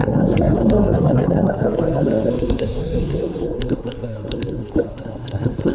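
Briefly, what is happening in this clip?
Underwater water noise through a camera's housing.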